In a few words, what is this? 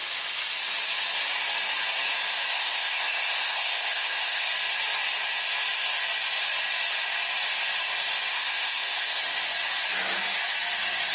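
steam locomotive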